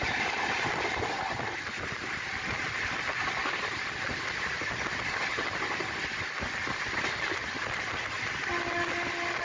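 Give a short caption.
Passenger train running at speed, heard from an open coach doorway: a steady rush of wheel and track noise.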